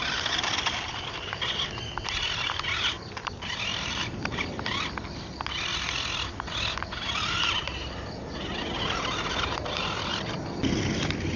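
Toy RC rock crawler's small electric motor and gears running in stop-start spurts as it is driven over muddy ground, with scraping and clicking from the tyres on the dirt.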